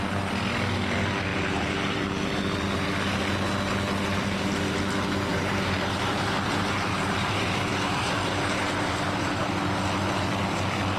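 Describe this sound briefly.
Light helicopters running up and lifting off close by.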